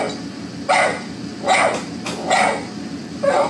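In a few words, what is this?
dog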